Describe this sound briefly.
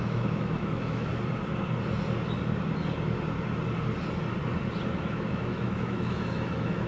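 Steady low drone of marine diesel engines from a large container ship and its harbour tug manoeuvring into port, with a few faint steady higher tones above it.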